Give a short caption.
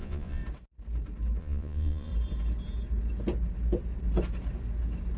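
Steady low rumble inside a moving cable-car gondola cabin.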